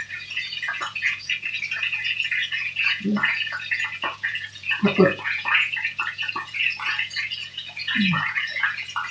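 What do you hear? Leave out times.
Minced pork and shrimp patties sizzling and crackling in hot oil in a frying pan, with many small pops.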